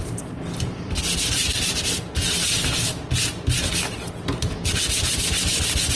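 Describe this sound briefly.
Sanding sponge rubbed rapidly back and forth over painted wooden cutouts, distressing the paint. It comes in several bouts of quick strokes with short pauses between them while the pieces are moved and turned.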